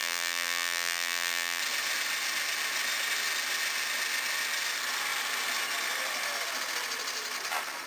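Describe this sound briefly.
Homemade electric pocket bike's electric motor and chain drive running with the bike standing still.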